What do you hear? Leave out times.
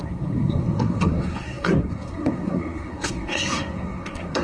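A pickup truck's door being opened and shut with several heavy thuds.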